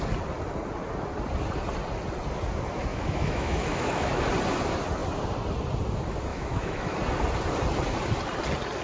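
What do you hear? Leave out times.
Ocean surf breaking and washing up the sand, swelling and easing with each wave, with wind buffeting the microphone.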